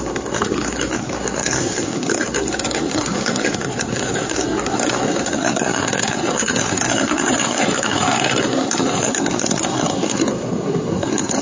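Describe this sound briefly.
Kawai brass HO-scale New York Central 4-6-2 Pacific model steam locomotive running on its track: the motor and gears whir, with a fast, dense clicking and rattling from the running gear and wheels.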